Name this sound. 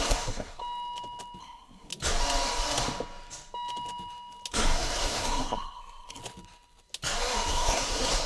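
starter motor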